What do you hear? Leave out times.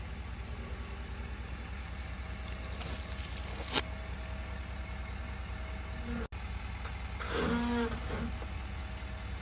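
Ford F-350 Super Duty pickup's engine idling steadily as its tyre crushes plastic objects on concrete.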